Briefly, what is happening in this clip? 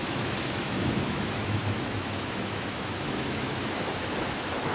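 Heavy thunderstorm rain pouring steadily, with thunder rumbling several times.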